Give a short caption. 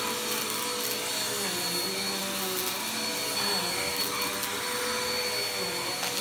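Upright bagless vacuum cleaner running over heavily soiled carpet, its motor whining steadily. Now and then there is a short crackle as debris is sucked up.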